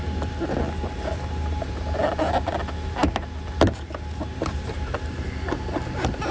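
Scattered plastic clicks and knocks from a 2016 Toyota Camry's ceiling grab handle and its trim clips being worked loose with a hand tool, the sharpest two knocks about three and three and a half seconds in, over a steady low hum.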